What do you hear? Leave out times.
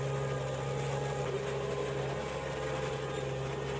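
New Holland T7.185 tractor's diesel engine running steadily under load as it pulls a five-furrow reversible plough.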